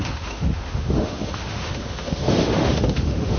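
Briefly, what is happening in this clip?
Skis sliding and scraping over packed snow on a downhill run, a steady rushing hiss that swells louder a few times, with wind buffeting the phone's microphone.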